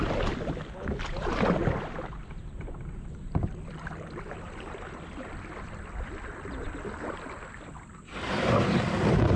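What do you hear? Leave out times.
Kayak paddle strokes in the water, irregular swishes and splashes.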